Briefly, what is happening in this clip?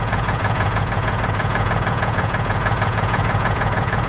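David Brown Selectamatic tractor engine running steadily at an even speed, with no change in pitch or loudness.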